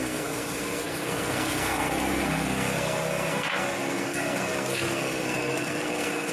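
Chainsaw idling steadily up in the tree after a rev, with a sharp click about three and a half seconds in and a fainter one a second later.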